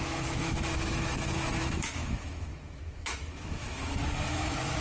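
Desert air cooler's fan motor running with a steady hum. About two seconds in come two sharp switch clicks just over a second apart. The hum drops between them, then rises in pitch as the motor speeds back up.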